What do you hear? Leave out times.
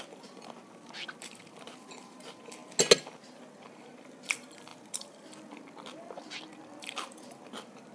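A person biting and chewing crunchy food close to the microphone, with crisp crunches at irregular intervals.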